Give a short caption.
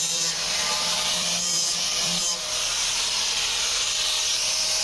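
Electric angle grinder running continuously, its disc grinding along the steel edge of a car door with a steady motor whine under a harsh metal-on-disc hiss.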